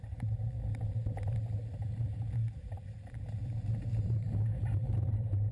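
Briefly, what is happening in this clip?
City traffic heard from a moving bicycle through a handlebar-mounted GoPro's waterproof housing: a steady loud low rumble of wind and road vibration on the housing, with cars and buses running close by on wet streets.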